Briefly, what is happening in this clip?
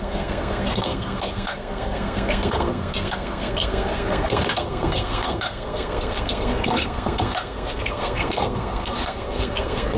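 Metal ladle scraping and striking a steel wok as fried rice is stir-fried, over a steady sizzle.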